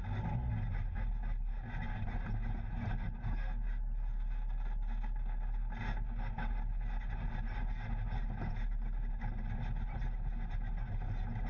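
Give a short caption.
Polaris RZR side-by-side's engine running under way on a rough dirt trail, heard from inside the open cab, with many short knocks and rattles over the ground.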